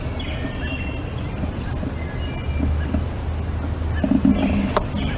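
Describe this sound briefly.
Wild songbirds chirping and singing in short high whistled phrases, some notes sliding up or down, over a low steady background hum. A few soft knocks and rustles come late on as the camera is moved.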